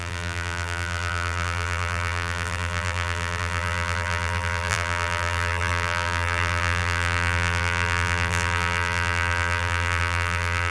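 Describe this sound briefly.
Land Rover Discovery's 200Tdi turbodiesel engine running at low revs as the vehicle crawls along a rutted, tilted dirt track.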